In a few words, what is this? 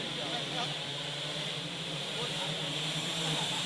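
motorcycle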